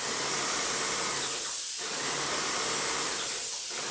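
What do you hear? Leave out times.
Airless paint sprayer spraying.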